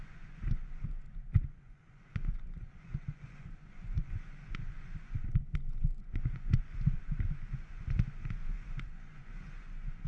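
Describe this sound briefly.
Banshee Legend downhill mountain bike ridden fast down a dirt trail, heard from a GoPro on the rider. Wind rumbles on the microphone and the tyres hiss over the dirt.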